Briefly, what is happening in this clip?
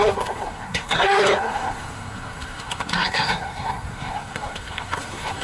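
Metal rake scraping across the brick floor of a wood-fired masonry oven, dragging out the spent coals and ash in a series of separate scraping strokes.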